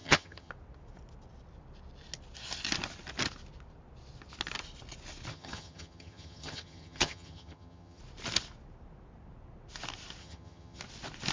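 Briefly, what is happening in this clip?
Sheets of paper and plastic folders rustling as they are handled and leafed through, in irregular bursts with a few sharp snaps.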